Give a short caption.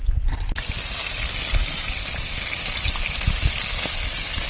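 Cod fillets and cod tongues sizzling in hot oil in a cast iron pan over an open fire.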